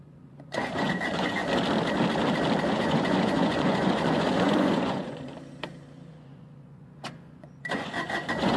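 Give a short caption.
Kubota BX compact tractor's diesel engine cranked on its starter after running out of fuel.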